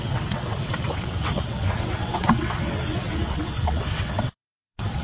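Steady high-pitched insect drone over a low rumble, with a few faint ticks; the sound cuts out completely for about half a second a little over two-thirds of the way through, then resumes.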